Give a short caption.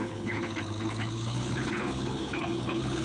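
Kubota M6040 SU tractor's four-cylinder diesel engine running steadily under load, with the rotary tiller behind it rattling as it churns dry soil.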